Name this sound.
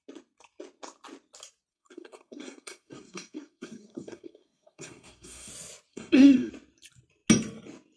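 chewing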